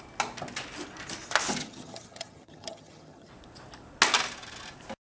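Small metal washers clicking and clattering against a nail electromagnet and a plastic tray: a few sharp clicks, the loudest about four seconds in, then the sound cuts off suddenly.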